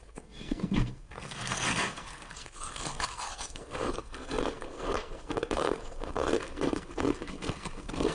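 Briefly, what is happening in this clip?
Crushed ice being chewed.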